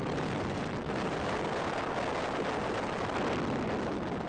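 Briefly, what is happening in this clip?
Heavy wind noise rushing over the microphone of a camera moving at road speed, with a vehicle engine running underneath, steady throughout.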